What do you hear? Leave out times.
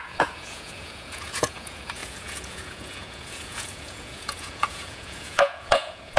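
Chopping green bamboo.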